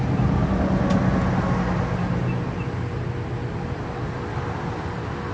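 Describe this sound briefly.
A push broom sweeping across a trampoline mat, heard as a steady scratchy brushing.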